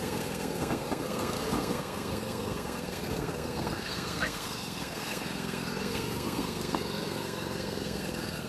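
Engine of an off-road side-by-side running steadily as it drives over rough ground, its pitch rising and falling slightly as the throttle changes.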